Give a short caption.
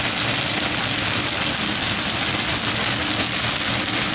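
Mushrooms sautéing in a frying pan, a steady sizzle.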